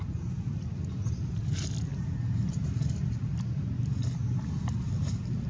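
Steady low rumble, with scattered light clicks and a few brief rustles, the loudest about one and a half seconds in.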